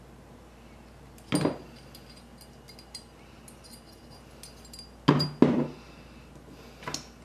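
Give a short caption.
Small steel parts of a Beretta Pico pistol slide clicking and clinking as they are worked together by hand while the firing pin, firing pin spring and ejector are fitted. About a dozen scattered sharp clicks and knocks.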